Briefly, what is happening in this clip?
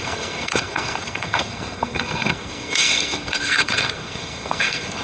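Camera handling noise: a string of sharp clicks and knocks with some rustling as the camera is picked up and moved.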